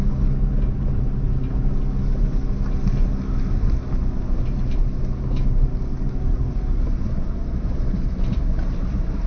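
Fiat Panda 4x4's engine running steadily as the car drives over a rutted, muddy field track, heard from inside the cabin, with a few faint knocks from the car over the bumps.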